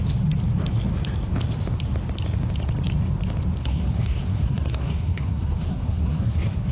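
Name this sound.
cat eating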